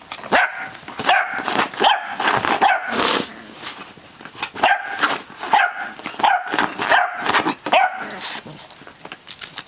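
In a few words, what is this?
dog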